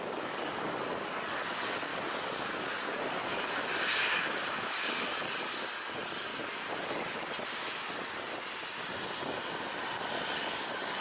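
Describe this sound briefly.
Boeing 737 airliner's twin jet engines at low taxi power: a steady rush of jet noise with a thin high whine over it that shifts slightly in pitch as the aircraft passes.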